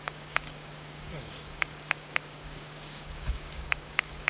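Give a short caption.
Eurasian eagle-owl chick snapping its bill: sharp clicks in quick runs of two to four, a defensive threat sound.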